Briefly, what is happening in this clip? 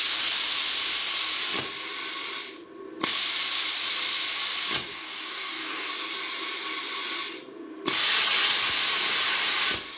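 Plasma cutter torch being triggered again and again.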